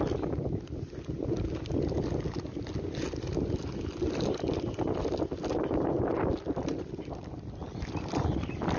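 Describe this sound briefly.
A plastic bag of popcorn crinkling and crackling in short bursts as it is handled and opened, over wind buffeting the microphone for the first two-thirds or so.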